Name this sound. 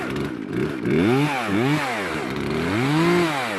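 chainsaw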